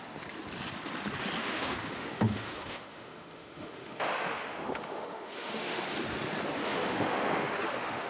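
Wind and choppy water splashing around a boat, with wind buffeting the microphone; the noise swells and drops in gusts and surges back suddenly about halfway through.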